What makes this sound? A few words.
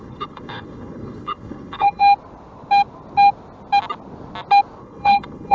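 metal detector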